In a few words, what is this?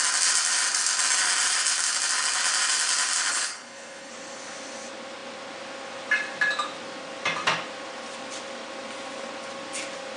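welder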